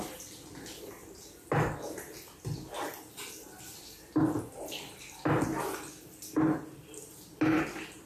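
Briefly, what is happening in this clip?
Cooked spaghetti being scraped out of a plastic colander into a pan with a utensil: a dense run of clattering and scraping.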